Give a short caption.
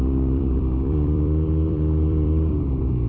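Bajaj Pulsar NS200 single-cylinder engine under way, heard from the rider's seat through its aftermarket Akrapovic exhaust, with wind rush.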